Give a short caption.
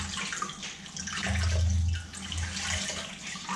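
A cleaning cloth being swished and kneaded by hand in a plastic bucket of water: irregular sloshing and splashing.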